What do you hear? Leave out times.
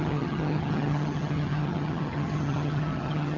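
Steady outdoor background rumble.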